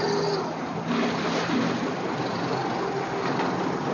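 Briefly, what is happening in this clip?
Outboard motor running in gear at low speed, pushing the boat up onto its trailer, with the propeller churning the water behind it.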